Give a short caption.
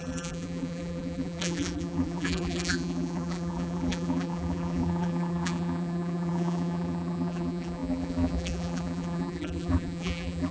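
A motor running steadily, its drone changing pitch a couple of times.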